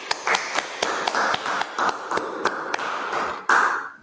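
A small group applauding, many irregular claps with a louder burst near the end.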